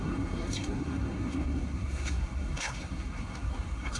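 Plastic fork clicking and scraping in a takeout food container, with one louder crackly scrape about halfway through, over the steady low rumble of a semi truck's engine running nearby.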